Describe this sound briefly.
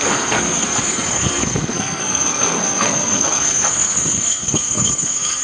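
Steel wheels of a cement train's Taki tank wagons rolling slowly past with a steady, high-pitched brake squeal that grows stronger, over a rumble and a few clacks as wheels cross rail joints, as the freight train brakes on arrival.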